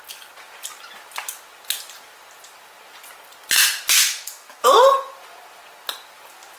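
Snow crab leg shells snapped by hand: two sharp cracks about three and a half seconds in, half a second apart, with small clicks of shell being picked before and after.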